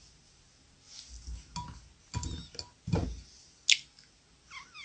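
Glass of iced drink being handled and raised to drink through a straw: soft bumps and rustles, then a sharp clink at about four seconds, and a short wavering squeak near the end.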